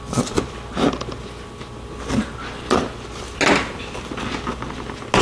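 Small cardboard box being handled and opened: light rustling of the cardboard and several sharp taps and knocks, the loudest about two and a half and three and a half seconds in and just before the end.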